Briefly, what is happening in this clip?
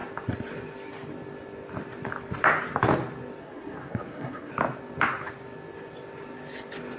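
A kitchen knife slicing raw potatoes into wedges on a plastic cutting board, the blade knocking on the board at irregular intervals.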